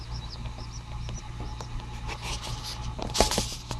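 Newly hatched chicken chicks peeping softly, a quick run of short, high cheeps in the first half. About three seconds in come a few rustles and a sharper knock.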